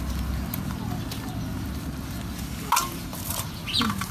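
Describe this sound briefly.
Flea comb drawn through a dog's wet, soapy coat.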